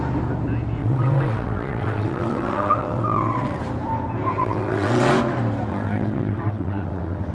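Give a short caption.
Fox-body Ford Mustang driven hard through tight turns, its engine revving up and falling back again and again, with tyres squealing in the corners.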